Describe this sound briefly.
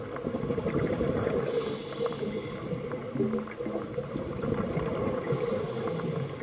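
Scuba diver's breathing through a regulator, heard underwater.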